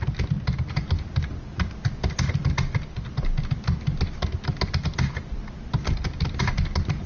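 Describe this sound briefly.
Typing on a computer keyboard: runs of quick, irregular key clicks broken by short pauses.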